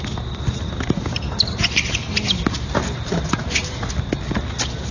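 Tennis rally on a hard court: sharp pops of the ball off racquet strings and off the court, with the scuff of footsteps and a few shoe squeaks about two seconds in.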